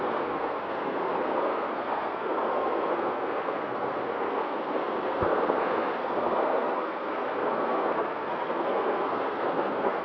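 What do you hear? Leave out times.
Steady rush of airflow and propeller noise on the onboard camera microphone of an FPV aircraft in cruise flight, with a faint steady whine held underneath.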